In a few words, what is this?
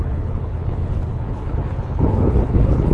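motorcycle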